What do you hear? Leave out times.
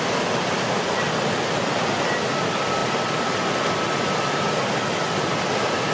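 Water rushing steadily over a low stone weir in a river.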